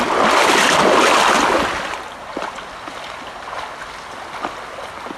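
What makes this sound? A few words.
splashing water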